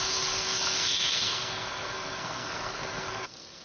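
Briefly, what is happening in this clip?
Portable misting system running: its pump and cooling fan give a steady hum of several tones, under a loud high hiss of water forced out through the mist nozzles.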